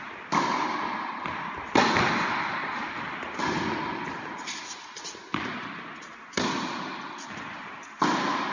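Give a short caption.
Tennis rally.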